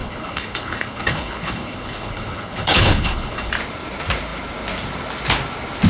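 A room door opening and shutting, with a loud thud about two and a half seconds in, followed by a few scattered footsteps and light knocks across the floor.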